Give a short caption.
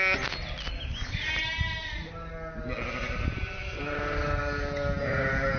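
Sheep bleating, a long run of drawn-out, wavering calls one after another.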